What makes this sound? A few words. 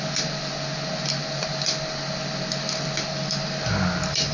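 plastic parts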